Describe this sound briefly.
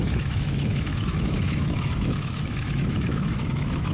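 Small outboard motor running steadily at trolling speed, a constant low hum with a rushing noise over it.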